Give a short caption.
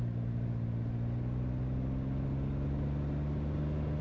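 Motorcycle engine running at low revs. Its pitch rises slightly and falls again.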